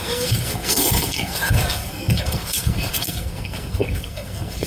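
A person chewing and eating instant noodles with a plastic fork: wet mouth sounds with irregular short clicks and smacks, the sharpest about two and a half seconds in.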